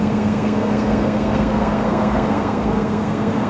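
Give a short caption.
Steady low hum on one pitch over a constant rushing noise, like a running machine.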